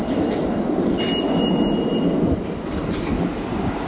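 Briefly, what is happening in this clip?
Subway train rumbling through the station, a loud steady rumble with faint clicks.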